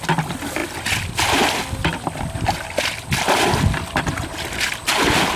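Ditch water being scooped up in a plastic bucket and thrown out in splashes, three times, about one every two seconds: the ditch is being bailed dry to get at the fish.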